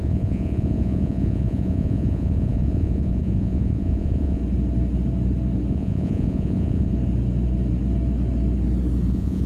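Cabin noise of a Dash 8 turboprop airliner in flight: the engines and propellers make a loud, steady low drone with a constant hum, heard from inside the passenger cabin.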